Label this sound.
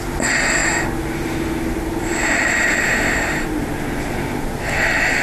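breathing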